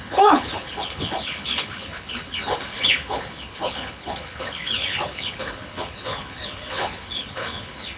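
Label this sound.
cloth flapping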